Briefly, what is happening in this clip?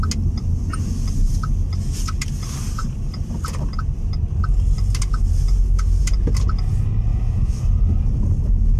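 Steady low rumble of a car's engine and tyres heard from inside the cabin while driving.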